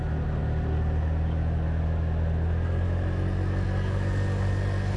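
Motorcycle engine running at low speed, a steady low engine note heard from on the bike, shifting slightly about halfway through.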